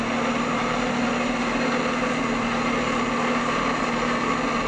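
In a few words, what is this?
jet ski engine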